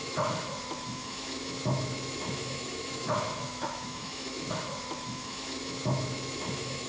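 Marionette's drive mechanism running: a steady motor hum under a regular rhythm of knocks, a louder one about every second and a half with lighter clicks between, from the rods, hooks and linkages working the puppet and its feet tapping on the platform.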